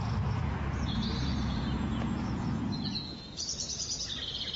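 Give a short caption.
Evening songbirds singing in scattered chirps and short phrases from several birds.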